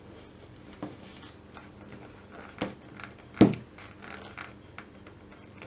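Steel hammer head pressed and rubbed along the back seam of a leather shoe upper, opening the seam allowance flat: quiet scraping on leather with a few short knocks, the loudest a little after halfway.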